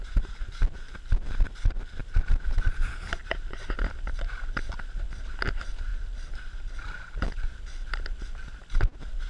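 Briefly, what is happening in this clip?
Horses walking on a soft dirt forest trail: irregular hoof thuds and knocks over a steady rushing noise.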